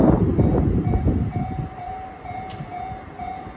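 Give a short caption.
Railway level-crossing warning bell ringing, a single pitched tone repeating rapidly and evenly.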